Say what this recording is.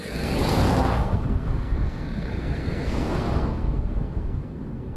Sound effects > Vehicles
Outdoor recording of a passing car on Malminkaari Road in Helsinki. Captured with a OnePlus 8 Pro using the built‑in microphone.